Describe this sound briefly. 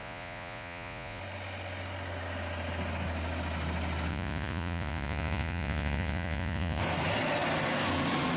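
Diesel engine of a loaded logging truck running steadily as the truck approaches.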